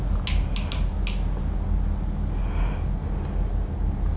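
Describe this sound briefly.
A whiteboard being wiped clean with an eraser: faint rubbing and about a dozen scattered, irregular sharp clicks and taps against the board, over a steady low hum.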